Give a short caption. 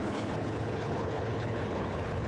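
Two CSX diesel freight locomotives passing slowly close by, engines running.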